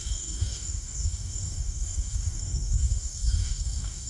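Outdoor summer ambience: a steady, high-pitched drone of crickets or other insects, over a low rumble of wind or handling on the microphone, with a few faint chirps.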